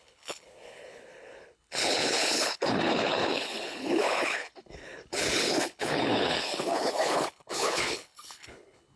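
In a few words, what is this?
nose blowing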